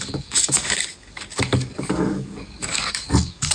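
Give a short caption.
Handling noise from a slim plastic wireless keyboard and mouse: light crackling and small clicks.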